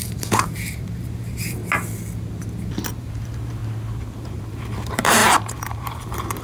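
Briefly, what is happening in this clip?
Toppings being handled and sprinkled onto slime: scattered crinkly rustles and a few sharp clicks.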